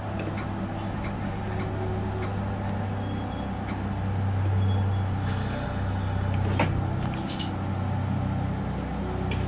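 Kintetsu electric train running slowly, heard inside the driver's cab: a steady low hum with scattered light clicks and one sharper click about seven seconds in.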